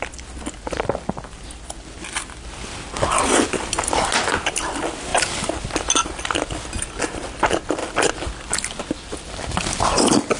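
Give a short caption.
Close-up chewing and biting of taro and sweet potato balls: crunching and wet mouth sounds in bursts with short pauses, mixed with sharp clicks.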